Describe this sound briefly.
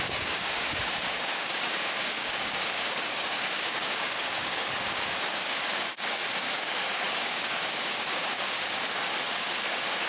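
Creek water rushing over rocks by a small waterfall: a steady, loud rush.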